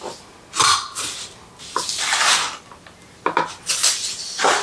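A broom sweeping a hard floor: several short bristle swishes pushing leafy debris into a plastic dustpan, after a sharp knock about half a second in.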